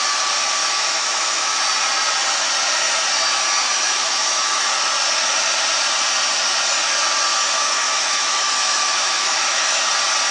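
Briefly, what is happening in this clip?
Handheld heat gun running steadily, a blowing fan with a faint steady whine, played over wet acrylic pour paint to pop air bubbles.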